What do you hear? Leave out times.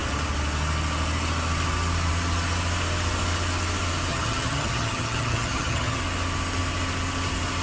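Truck engine running with a steady deep hum, heard from inside the cab while driving.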